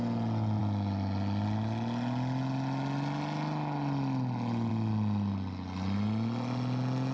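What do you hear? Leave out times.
Off-road 4x4's engine running hard.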